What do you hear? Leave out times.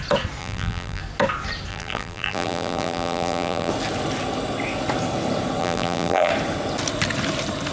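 Cleaver chopping onion on a thick round wooden chopping block: irregular knocks of the blade on the wood, several much louder than the rest.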